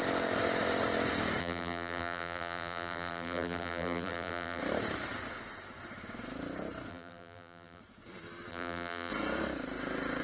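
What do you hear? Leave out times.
Dirt bike engine revving up.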